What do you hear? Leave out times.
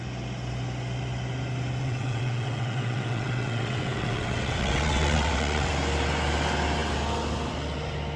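Diesel engine of a Claas Tucano 440 combine harvester running steadily as the machine drives off.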